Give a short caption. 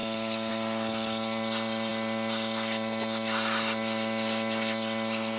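Pressure washer running steadily, a constant motor hum under the hiss of the water jet.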